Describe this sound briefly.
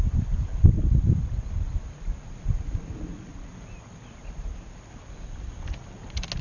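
Wind buffeting the microphone.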